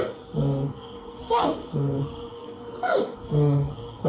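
An animal calling over and over, three times, about every one and a half seconds: each call is a sharp cry falling steeply in pitch, followed by a shorter, lower sound.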